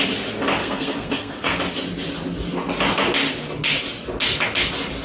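Chalk scratching and tapping on a blackboard as words are written: a run of short, sharp strokes with brief pauses between them, loudest near the end.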